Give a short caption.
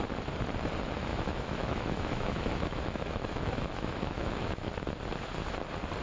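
Heavy rain falling steadily on a paved path and foliage, an even hiss of rain.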